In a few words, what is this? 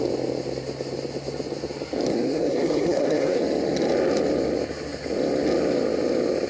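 RC crawler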